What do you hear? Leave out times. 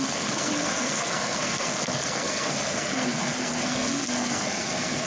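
Steady rush of a shallow rocky stream running over stones.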